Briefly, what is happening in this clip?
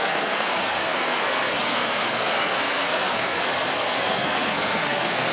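Swollen river in flood rushing through turbulent white-water rapids: a steady, even rush of water.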